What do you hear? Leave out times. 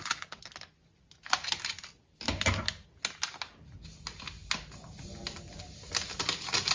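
Crinkling and rustling of a paper instant-yeast sachet handled in the fingers, in short irregular crackly bursts.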